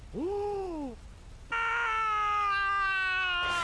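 An anime character's voice from the episode soundtrack, faint under the reaction: a joyful "Woohoo!" shout, a short "woo" that rises and falls, then a long drawn-out "hooo" held for about two seconds and slowly sinking in pitch.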